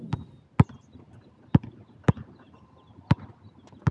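Basketball pounded hard on an outdoor hard court in a step-back dribble: five sharp bounces at uneven spacing, the loudest about a second in.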